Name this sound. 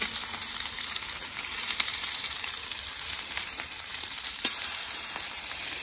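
frying food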